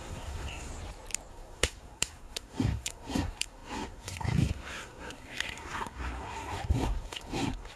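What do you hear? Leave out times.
An ape-like hominin eating, with sharp crunching bites and short, low, falling grunts.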